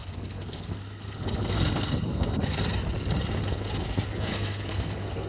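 Takeuchi TB016 mini excavator's diesel engine running steadily, getting louder about one and a half seconds in as the boom and bucket are worked.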